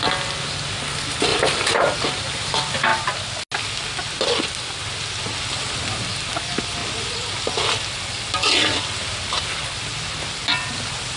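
A chopped ingredient frying in hot oil in a steel wok with a steady sizzle, while a metal spatula stirs and scrapes against the wok in short strokes every second or two.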